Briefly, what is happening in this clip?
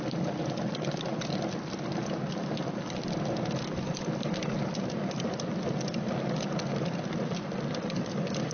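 Wood fire in a fireplace crackling, with frequent sharp pops and snaps, a few louder than the rest, over a steady low rush of the flames.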